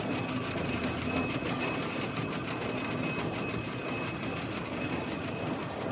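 1928 Fowler B6 steam road locomotive running under test, its engine and motion making a steady, even mechanical clatter, with its freshly repaired bearings being watched for overheating.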